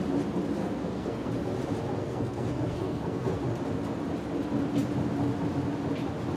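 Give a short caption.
Via Rail passenger train in motion, heard from inside a dome car: a steady rumble of wheels and running gear with a low hum through it.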